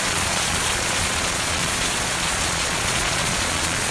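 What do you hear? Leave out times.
Steady rain falling on a garden's broad-leaved plants, lawn and swimming pool, an even hiss of many drops with no let-up.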